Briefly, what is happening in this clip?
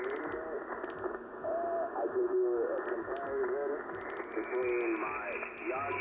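Icom IC-705 transceiver receiving single-sideband voice on the 10-metre band: thin, band-limited speech from distant stations over a steady hiss of band noise, which the operator puts down to interference from his off-grid solar setup.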